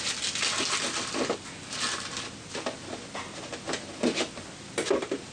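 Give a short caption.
Packaging rustling and crinkling as a small telescope accessory box, the diagonal mirror's, is opened and handled by hand.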